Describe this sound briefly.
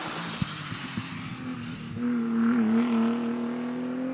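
Nissan Skyline R32 GTS-t's turbocharged 2.0-litre straight-six revving hard as the rally car drives past at speed, the pitch climbing through each gear and dropping at each shift. Several passes follow one another.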